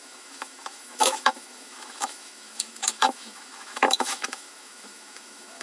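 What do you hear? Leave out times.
A clothes iron handled over a folded fabric hem on a table, heard only as a few faint, short knocks and clicks scattered through otherwise near silence.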